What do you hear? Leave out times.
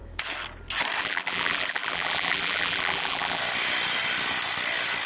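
Ridgid cordless impact wrench hammering a half-inch thread-cutting bolt into its drilled pilot hole.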